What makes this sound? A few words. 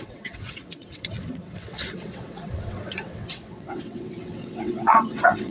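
dog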